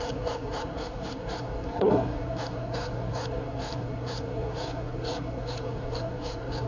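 Aerosol spray adhesive hissing in quick short bursts, several a second, from a can set to its low spray pattern. One sharp knock about one and a half seconds in.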